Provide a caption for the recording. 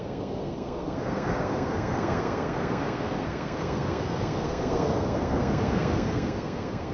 Soundscapes > Nature
waves - sandspit - 12.10.25
Choppy waves breaking on a sandy shore.
ocean, beach, sea